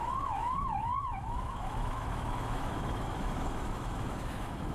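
An emergency-vehicle siren warbling quickly up and down, about twice a second, fading away about two seconds in. Under it is the steady low running of a Royal Enfield Himalayan's single-cylinder engine with road noise.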